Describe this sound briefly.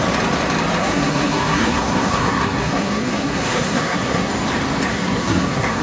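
Auto-tie horizontal hydraulic baler running: the steady hum of its motor and hydraulic pump, with a faint whining tone that comes and goes.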